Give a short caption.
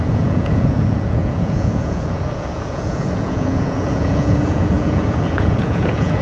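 Segway Ninebot Max G2 electric kick scooter riding along a paved trail: a steady low rumble from the tyres and moving air, with a faint thin whine above it.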